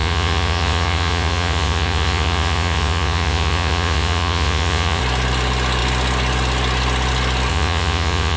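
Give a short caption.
Unmuffled John Deere 4D80 four-cylinder, non-turbocharged diesel power unit running steadily while driving an irrigation pump, with the pump's own noise mixed in. Heard up close, it is incredibly loud.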